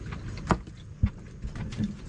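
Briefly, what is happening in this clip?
Scattered clicks and knocks of cooked clam and spider-shell shells being handled and picked apart by hand while eating.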